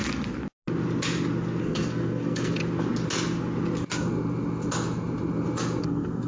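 Over-the-range microwave oven running, a steady low hum that starts about half a second in, with a few sharp clicks over it.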